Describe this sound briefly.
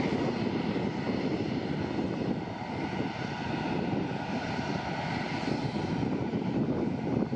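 Boeing P-8A Poseidon's twin CFM56 turbofans at high power as it rolls down the runway and climbs away on a touch-and-go: a loud, steady jet roar with a faint high fan whine.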